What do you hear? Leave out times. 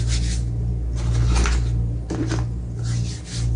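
Foil wrapper crinkling and rustling in several short bursts as it is handled and opened, over a steady low hum.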